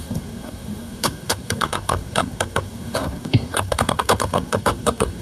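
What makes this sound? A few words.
marker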